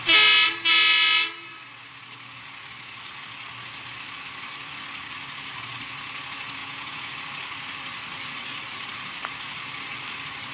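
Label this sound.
car horn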